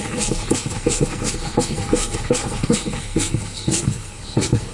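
Screw being driven into a chainsaw's new rubber anti-vibration mount: a run of light clicks about three a second as the fastener is turned. Two louder clicks come near the end.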